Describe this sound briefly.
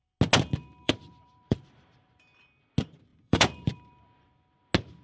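Mortars firing.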